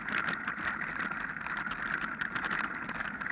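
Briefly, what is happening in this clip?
Mountain bike riding fast down a rocky dirt trail, heard through a handlebar-mounted action camera: a steady rush of wind and tyre noise, broken by frequent clattering knocks from bumps.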